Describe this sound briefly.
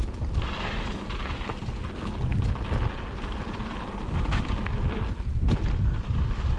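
Mountain bike riding down a dirt trail: a steady rumble of wind on the microphone and tyres on dirt, with a few sharp knocks and rattles as the bike goes over bumps.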